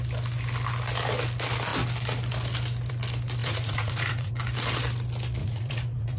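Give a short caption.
Packaging crinkling and rustling as a notebook is unwrapped by hand.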